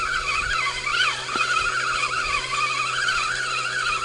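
Spinning reel being cranked steadily to wind in line with a fish on, its gears giving a continuous wavering whine that rises and falls in pitch as the handle turns.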